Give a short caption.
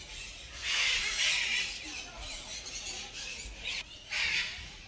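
Captive parrots screeching harshly, in repeated calls.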